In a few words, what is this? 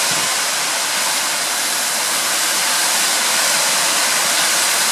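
wind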